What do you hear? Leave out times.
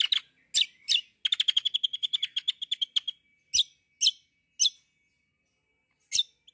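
Caged kecial kombo (cucak kombo) songbird singing in quick rolling trills broken up by loud, sharp single notes, phrase after phrase with short pauses between.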